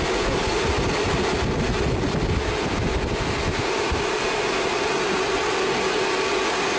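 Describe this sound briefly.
Automatic vacuum forming machine running: a loud, steady mechanical hiss and hum with a constant tone beneath it.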